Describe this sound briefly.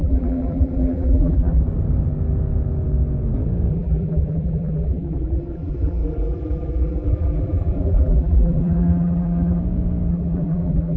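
Yamaha MT-07 parallel-twin with an SC-Project aftermarket exhaust, heard onboard.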